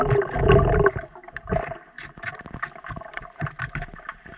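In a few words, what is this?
water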